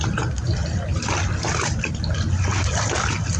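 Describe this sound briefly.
Small waves lapping among reeds at the water's edge: soft, scattered splashes and trickles over a low, steady rumble.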